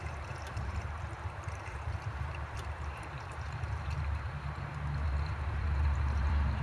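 Gasoline trickling and gurgling through a small plastic funnel into a carburetor's empty float bowl, priming it by hand before the first start. A steady low rumble underlies it, growing louder about five seconds in.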